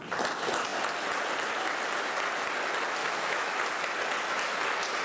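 Audience applauding: dense clapping breaks out suddenly just after the start and holds steady.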